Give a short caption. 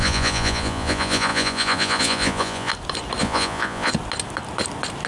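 A small hatchet making quick, light chops into a wooden knife-handle blank, notching the corners.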